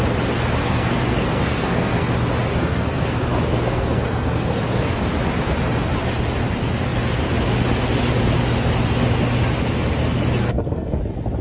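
Cruise boat under way: its engine hums steadily beneath a loud rush of churning wake water and wind on the microphone. About ten and a half seconds in, the sound cuts to quieter, gusty wind buffeting.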